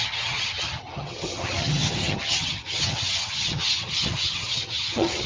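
A cloth wiping chalk writing off a blackboard, a rubbing hiss in repeated back-and-forth strokes, about two or three a second.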